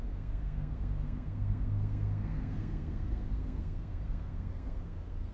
Paris, Saint Ambroise Church, end of a Mass
End of a Mass, inside church. Footsteps leaving.
Paris, France, 20 May